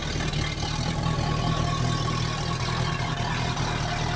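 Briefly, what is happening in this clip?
Four Winns boat's sterndrive engine running steadily just after starting, after long storage, its raw-water pump pushing cooling water out through the outdrive.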